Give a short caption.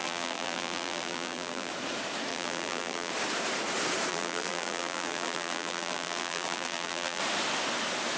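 Steady rush of breaking surf.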